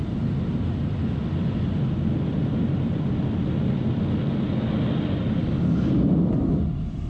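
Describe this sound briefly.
Touchless automatic car wash running over a truck, heard from inside the cab: a dense rushing noise that grows louder.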